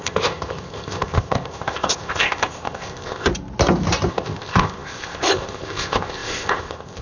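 Irregular plastic clicks, taps and scraping as the defrost drain pipe with its U-trap is unclipped and worked out from under a Whirlpool refrigerator, with one sharper knock about four and a half seconds in. A faint low hum runs underneath.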